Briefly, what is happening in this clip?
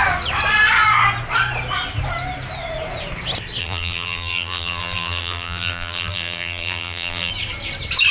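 A flock of domestic ducks quacking and chattering, many short calls overlapping.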